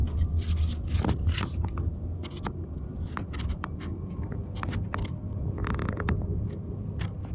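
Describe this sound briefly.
Car cabin noise while driving: a steady low road-and-engine rumble.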